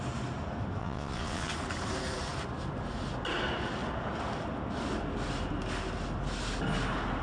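Clear plastic packaging film rustling and crinkling as it is handled and drawn over steel rollers, with a few sharper crackles, one about three and a half seconds in and one near seven seconds.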